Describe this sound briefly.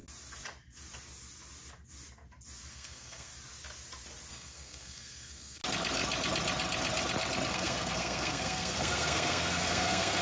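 Chief II truck-mounted carpet-cleaning unit running with a steady engine drone that climbs a little in pitch as it comes up to speed.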